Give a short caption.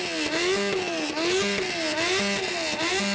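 A siren.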